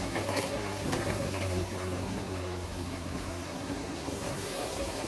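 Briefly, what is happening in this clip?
Small electric motors and gearboxes of a radio-controlled crane whirring steadily, a held hum with a light mechanical clatter.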